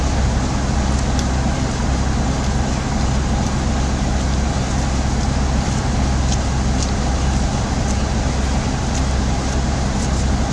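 Class 33 diesel locomotive 33103's Sulzer eight-cylinder engine running steadily as the locomotive creeps slowly along the platform.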